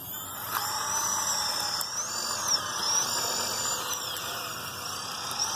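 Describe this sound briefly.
Small electric drive motors and gearboxes of an RC Cat 963 track loader whining, the high whine rising and falling in pitch as it starts, stops and changes speed.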